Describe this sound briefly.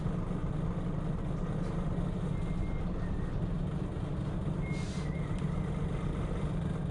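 Scania N94UB double-decker bus with its diesel engine running, growing louder as it approaches and passes.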